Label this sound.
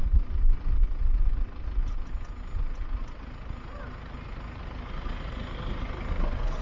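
vehicle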